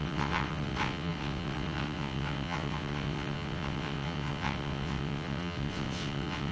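Scattered sharp clicks and ticks of small metal and plastic parts and a tool being handled inside an opened iMac, about seven in all at uneven intervals, over a steady background hum.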